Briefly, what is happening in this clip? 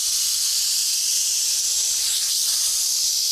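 Prairie rattlesnakes rattling their tails: a loud, continuous high buzz.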